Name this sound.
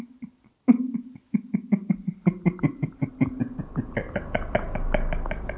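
laughter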